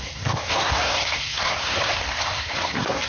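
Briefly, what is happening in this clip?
Hooked snakehead thrashing and splashing at the water surface while being reeled in, in irregular splashes and sloshes.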